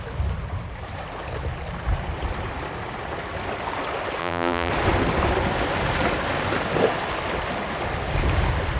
烏石鼻, Taiwan - the waves and Thunder
Sound of the waves, Thunder sound
Zoom H2n MS +XY